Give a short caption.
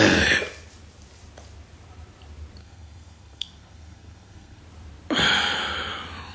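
A man's sighs and breaths. A soft out-breath comes first.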